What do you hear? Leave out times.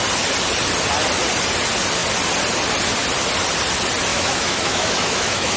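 Steady, even rushing of a waterfall pouring into its plunge pool.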